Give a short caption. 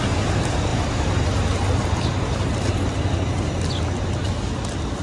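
Steady city street traffic noise from passing vehicles, a low rumble that eases off slightly.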